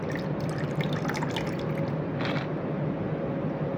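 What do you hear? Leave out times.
Last of a strawberry daiquiri trickling and dripping from a cocktail shaker's strainer holes into a glass. The drips are faint and come as scattered small ticks, over a faint steady hum.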